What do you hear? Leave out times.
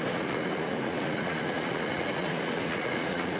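Freight train passing at speed.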